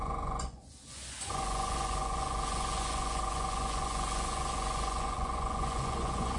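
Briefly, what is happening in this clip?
Airbrush compressor running with a steady hum and a hiss of air through the airbrush, set to 30 psi.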